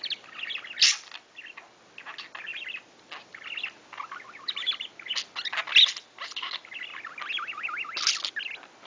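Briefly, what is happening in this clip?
Male budgerigar warbling and chattering: a fast, continuous run of chirps, clicks and squeaky notes with a few sharper calls. This is a talking budgie, and mimicked words ('I love you') are woven into the warble.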